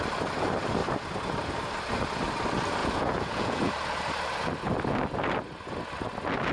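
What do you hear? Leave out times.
Cummins LTA10 inline-six turbo diesel of a 1989 International F2674 silage truck running as the truck is driven slowly around.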